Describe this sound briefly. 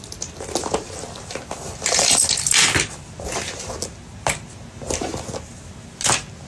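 Handling noise as small items are pulled out of a small coated-canvas barrel bag and set down on a hard tabletop.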